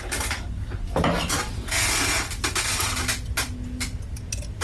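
Dry fiberglass cloth rustling and crackling as a gloved hand presses and smooths it down inside a hollow nose-cone mold. The sound is an uneven run of crisp clicks, with a denser rustle partway through.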